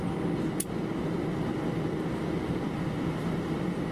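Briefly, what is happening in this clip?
Airbus A319-112 cabin noise while taxiing after landing: its CFM56 engines running at idle, a steady low drone with rumble.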